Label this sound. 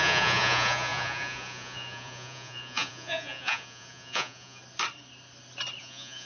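coconut shell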